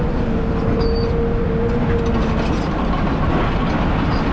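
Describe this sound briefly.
CAT 740B articulated haul truck running steadily under way: a constant engine and drivetrain rumble, with a steady whine in it that swells and fades slightly.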